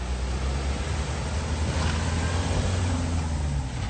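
A Bessacarr motorhome's engine running as it drives out of floodwater and passes close by, with the rush of water and wet tyres over it. It gets louder about halfway through as the van passes.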